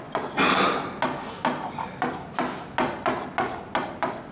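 A pen tapping and scraping on a hard writing board as someone writes by hand, about a dozen short sharp taps roughly three a second, with a brief scratchy rub just under a second in.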